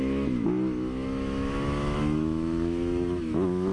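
Motorcycle engine accelerating, its revs climbing steadily and dropping briefly at upshifts about half a second in and again near the end.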